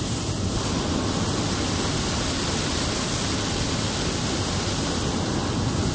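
Hot-air balloon's propane burner firing: a loud, steady blast of noise held without a break.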